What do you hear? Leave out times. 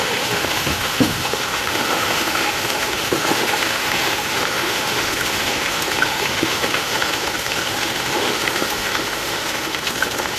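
Masala-marinated quail deep-frying in hot oil in an aluminium kadai: a steady, dense sizzle of bubbling oil with scattered crackles.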